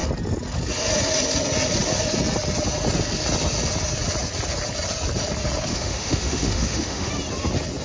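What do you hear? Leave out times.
Outboard motor running on a small sportfishing boat, with water rushing along the hull and wind on the microphone; a faint steady whine sits under the noise for most of the time.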